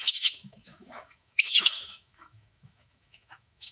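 Short high-pitched animal chirps and squeaks in a few bursts during the first two seconds, then only faint scattered ticks, over a faint steady high tone.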